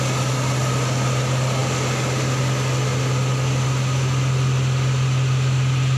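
Loaded dump truck's diesel engine pulling hard up a steep grade in low gear: a steady low drone that holds the same pitch and level throughout.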